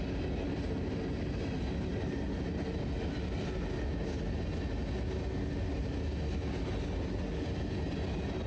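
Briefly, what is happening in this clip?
Covered hopper cars of a freight train rolling past, with steel wheels on rail making a steady, loud rumble.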